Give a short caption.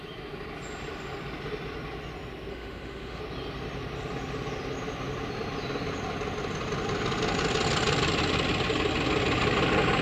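English Electric Class 50 diesel locomotive working hard as it approaches hauling a train of coaches. Its 16-cylinder engine grows steadily louder.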